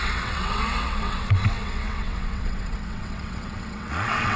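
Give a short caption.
Polaris snowmobile engine running through deep powder.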